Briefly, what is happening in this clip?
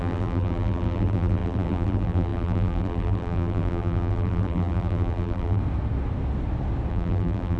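Steady wind rush over a motorcycle-mounted camera's microphone at cruising speed, with the Ducati Monster R's V-twin engine running beneath it, its pitch drifting slightly.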